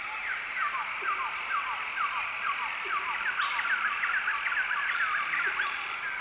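Chorus of small calling animals: many short, high chirps sliding downward in pitch, overlapping most thickly in the middle, over a steady high hiss.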